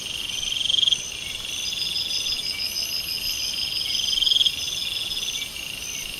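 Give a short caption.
Night insects chirping in a high, evenly repeating rhythm.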